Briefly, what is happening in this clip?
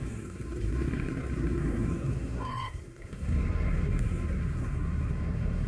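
Loaded sugarcane truck's diesel engine revving hard under load as it strains to pull out of soft field ground.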